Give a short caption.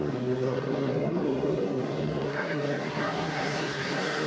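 Several small racing motorcycle engines revving hard as a pack passes through the corners, their pitch repeatedly climbing and dropping with throttle and gear changes, with the sounds overlapping throughout.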